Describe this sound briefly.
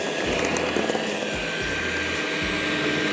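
Electric mixer running steadily, beating cake batter as flour and liquid are added a little at a time, with a steady whine.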